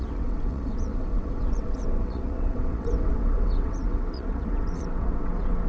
Chania 731 00, Crete, birds nest in wall
there are several holes with birds nests in a concrete wall of a tunnel...